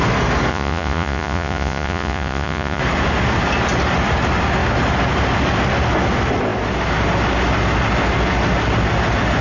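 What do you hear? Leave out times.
Huge mining haul truck's diesel engine running with a steady low drone.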